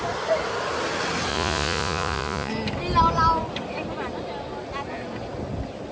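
Steady wind and road noise from riding in an open-sided passenger cart, with the sound changing about three seconds in and a few brief voices heard then.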